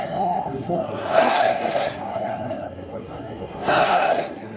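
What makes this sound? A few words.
crowd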